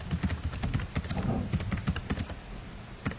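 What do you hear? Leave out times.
Typing on a computer keyboard.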